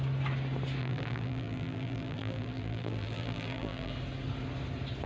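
Steady low motor hum, with scattered small clicks from an Alexandrine parakeet's beak biting into a green chilli.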